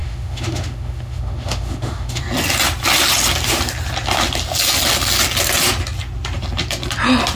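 Wrapping paper and packaging rustling and tearing in short bursts as a child unwraps a present, with a sharp click about five and a half seconds in.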